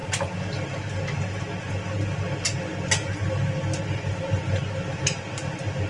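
Quail eggs frying in oil in a nonstick pan: a faint sizzle with a handful of sharp pops and ticks, over a steady low hum.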